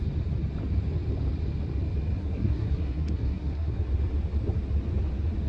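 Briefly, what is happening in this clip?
Truck engine and road noise heard from inside the cab while driving: a steady, even low rumble with no change in pace.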